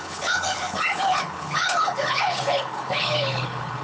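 Indistinct high-pitched children's voices, with a low steady hum coming in about halfway through.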